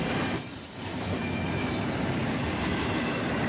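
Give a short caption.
Double-stack intermodal well cars rolling steadily past: continuous steel wheel-on-rail noise with a faint high squeal from the wheels.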